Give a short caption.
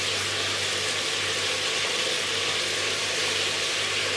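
Beef frying in oil in an aluminium pressure cooker pot: a steady sizzle, with a low steady hum underneath.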